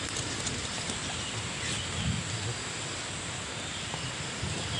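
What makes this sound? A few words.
insects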